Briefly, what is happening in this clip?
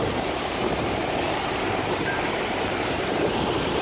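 Waterfall and whitewater rapids rushing over rocks close by: a loud, steady rush of water.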